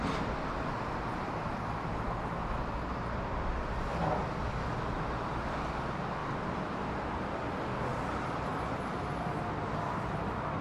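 Steady road traffic noise from cars and lorries passing on a busy road, with a brief knock about four seconds in.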